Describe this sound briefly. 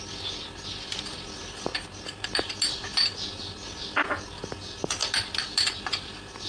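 A plastic spoon and small cups tapping and scraping against a plastic box as spices and ground ingredients are tipped into it: scattered, irregular clicks and knocks.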